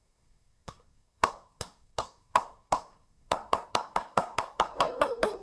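Open-hand slaps on a sleeping person's bare skin: sharp, separate smacks a couple of times a second, then a quicker run of about five a second near the end.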